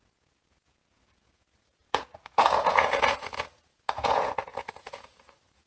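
Metal spoon scraping granulated sugar along the inside of a plastic container as the sugar is tipped into a bottle. It comes in two scratchy bouts of about a second and a half each, the first starting about one and a half seconds in with a short click.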